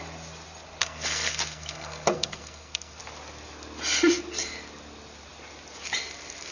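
Land Rover wheel hub and brake disc being worked by hand onto the stub axle: scattered scrapes, knocks and sharp clicks of metal on metal, the loudest about four seconds in, over a steady low hum.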